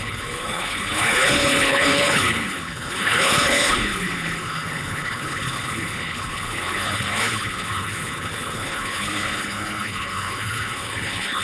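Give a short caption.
2002 Polaris 440 Pro X snowmobile's two-stroke twin engine running at low speed and revved hard in short bursts, each rising and falling in pitch.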